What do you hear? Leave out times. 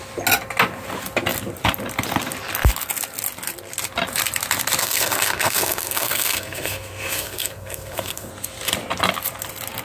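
Plastic shrink-wrap being cut open and peeled off a DVD case.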